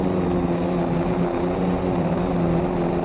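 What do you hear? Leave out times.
DJI F450 quadcopter's four electric motors and 10x5 propellers running with a steady buzzing drone, heard from the camera mounted on its frame.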